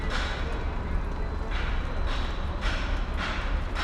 Weston Homes Reading Riverside Construction of 112 flats has been going on for a year. We as local residents over six years managed to get planning proposals overturned, but at the eleventh hour it went to central government and was approved. The lady inspector of development said that "it would have no effect on the local environment" Sony M10 with custom boundary array.